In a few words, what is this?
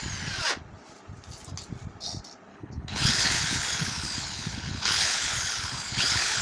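electric drill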